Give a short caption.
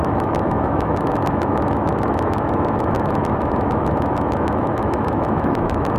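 Claas Jaguar 970 forage harvester's diesel engine running steadily.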